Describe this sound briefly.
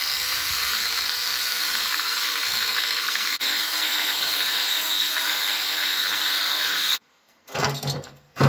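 Rusty tractor parts being dismantled and handled.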